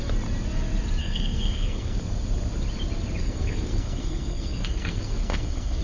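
Open-field ambience: a steady high-pitched insect drone over a low rumble, with a few faint bird chirps.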